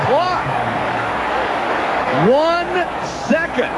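Basketball arena crowd noise, with voices calling out over the din; one voice rises and falls loudly about two and a half seconds in.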